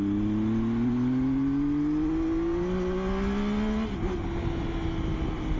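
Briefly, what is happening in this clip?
Triumph Tiger motorcycle engine and exhaust under way.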